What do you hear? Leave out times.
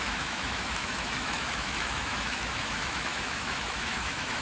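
Steady rain falling on a vegetable garden: an even hiss of drops that keeps up without a break.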